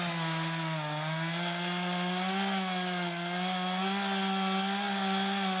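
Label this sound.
chainsaw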